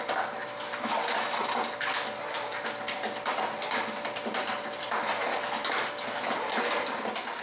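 Hands working inside a plastic bucket, giving a steady run of irregular scrapes, clicks and light knocks. A faint steady hum lies under it until about six seconds in.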